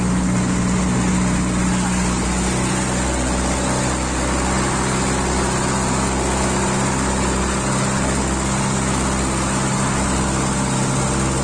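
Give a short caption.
Small fast boat's engine running steadily at speed, with wind and water rushing past.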